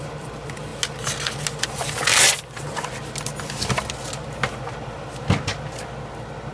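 Handling noise from a paper notebook being moved about on a desk: scattered clicks and taps, with one brief loud rustle about two and a half seconds in.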